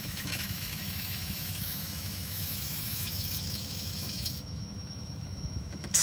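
Steam hissing from a small monotube steam generator and steeple compound engine, cutting off suddenly about two-thirds of the way through, then one short, louder burst of hiss near the end. A low steady rumble runs underneath.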